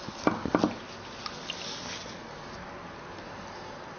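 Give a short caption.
Sweet cherries being eaten at a table: soft mouth sounds and scattered small clicks of cherries and pits against the serving dish.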